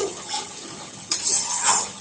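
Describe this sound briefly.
Masala paste frying in hot oil in a kadai.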